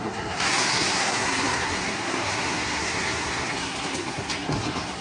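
Wet concrete sliding out of a tipped steel hoist hopper onto a rebar slab, a rushing hiss that starts suddenly about half a second in and slowly tails off, over the steady low running of an engine. A thump near the end.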